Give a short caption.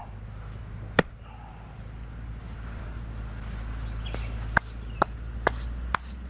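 A string of sharp knocks: two spaced ones early.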